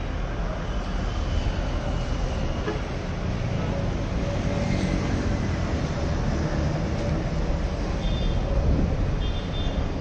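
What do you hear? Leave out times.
Street traffic noise: a steady rumble of motorcycles and cars passing on the road.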